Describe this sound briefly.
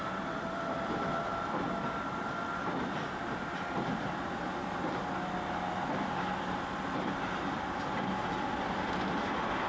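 Onboard running sound of a JR 211 series 5000-number electric multiple unit, heard inside the motor car KuMoHa 211-5009: a steady rumble of wheels on rail with a faint motor and gear whine.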